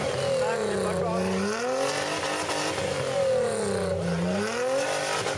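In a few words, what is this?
buggy engine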